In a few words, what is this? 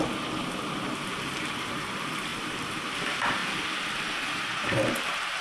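boiling syrup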